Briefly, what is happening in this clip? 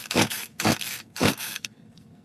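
Troy-Bilt string trimmer being pull-started with the choke on.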